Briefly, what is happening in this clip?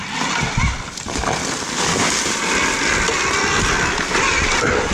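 2023 KTM Freeride E-XC electric dirt bike ridden along a wooded dirt trail. There is no engine, only tyres rolling over leaf litter and dirt, chain and chassis rattle, and knocks over bumps. A high whine from the electric motor comes and goes.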